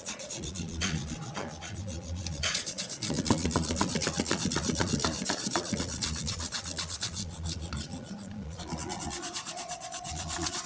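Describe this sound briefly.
Oil pastel rubbed back and forth over drawing-book paper in quick colouring strokes.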